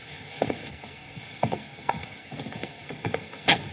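A few faint footsteps on a hard floor, irregularly spaced, over the steady hiss of an old film soundtrack, with a slightly louder knock just before the end.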